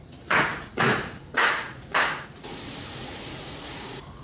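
Four sharp knocks about half a second apart, each ringing briefly, then a steady hiss for about a second and a half that cuts off suddenly.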